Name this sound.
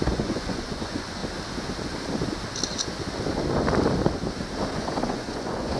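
wind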